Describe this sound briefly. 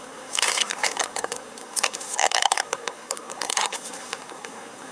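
Handling noise from a handheld camera: scattered sharp clicks and taps with a few short rustling scrapes.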